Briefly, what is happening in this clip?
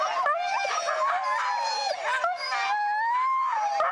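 A team of harnessed Siberian husky sled dogs howling and yipping together, many voices overlapping.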